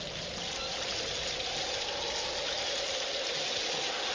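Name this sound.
rain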